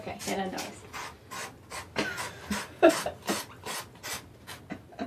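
Sphynx cat licking the bathtub wall with its rough tongue: a rapid run of short rasping licks, about three a second, stopping just before the end.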